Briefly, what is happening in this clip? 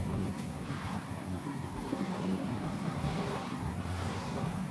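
Caterpillar excavator's diesel engine running steadily under load while its boom-mounted disk grinder attachment grinds a stump.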